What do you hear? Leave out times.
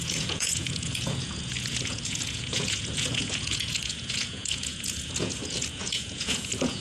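Metal spoon stirring soaked Maggi noodles with masala and chopped onions in a steel bowl: irregular clinks and scrapes of the spoon against the bowl over a soft, wet stirring noise.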